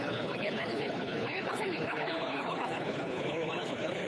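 A crowd of many people talking at once in a large hall, making a steady din of overlapping voices.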